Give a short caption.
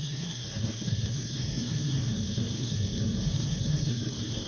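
Steady high-pitched insect drone.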